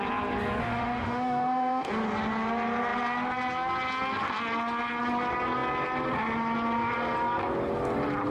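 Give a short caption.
Ford Escort rally car's engine running hard, its note climbing under throttle and dropping at each gear change or lift, over and over.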